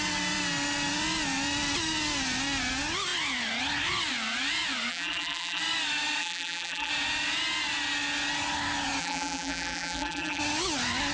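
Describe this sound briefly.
FPV quadcopter's electric motors and propellers whining. The pitch holds steady.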